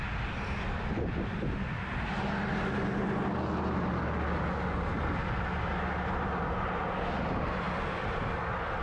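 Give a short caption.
Wind rushing over the microphone of a bicycle-mounted action camera while riding, with motor traffic passing on the highway beside the bike.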